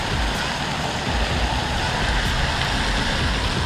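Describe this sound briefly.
Wind buffeting the microphone: an uneven low rumble over a steady outdoor hiss.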